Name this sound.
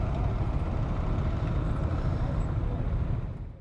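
motorcycle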